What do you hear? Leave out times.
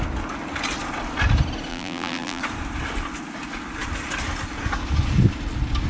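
Turbo-diesel pickup engine idling steadily.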